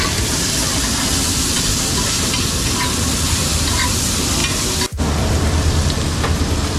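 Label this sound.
frying oil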